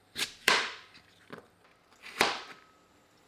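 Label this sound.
kitchen knife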